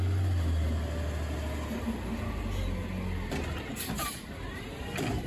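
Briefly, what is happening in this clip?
Front-loading garbage truck with a Curotto-Can automated carry can.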